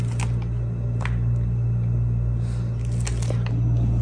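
A steady low hum, with a few faint, light clicks now and then.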